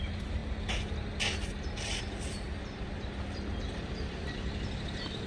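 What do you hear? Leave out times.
Outdoor ambience.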